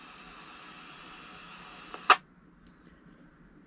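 Yaesu VX-6R handheld radio's speaker hissing with received static after the other station stops talking, cut off by a sharp click a little over two seconds in as the squelch closes. Then near silence with a couple of faint clicks.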